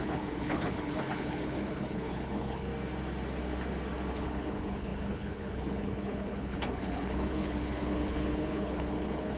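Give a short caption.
Doosan wheeled excavator's diesel engine running steadily under load, with a few sharp knocks and clatters as the bucket scoops and dumps soil and stones.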